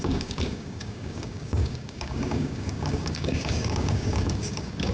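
Scattered small clicks and light rattling of hands adjusting a plastic tripod head and device holder, with a sharper click a little before two seconds in and a cluster of small clicks in the second half.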